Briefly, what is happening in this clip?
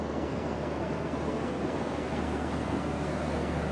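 Outboard-powered boats running at speed one after another, each a steady engine drone over rushing water and spray: a Boston Whaler's outboard.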